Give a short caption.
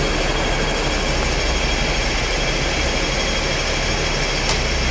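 Double-decker electric tram running along its street track, heard from on board: a steady low rumble of wheels on rails with a thin, steady high whine through much of it.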